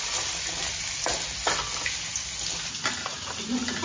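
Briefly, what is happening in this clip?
Minced garlic sizzling in hot oil in a wok, stirred with a wooden spatula that scrapes and knocks against the pan now and then.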